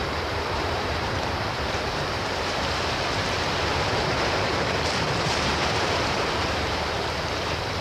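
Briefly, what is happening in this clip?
Small sea waves washing and lapping among shoreline rocks.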